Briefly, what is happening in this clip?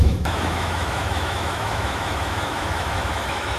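Steady low rumble of a Japanese diesel railcar running on the rails and slowing into a station, heard from inside the carriage.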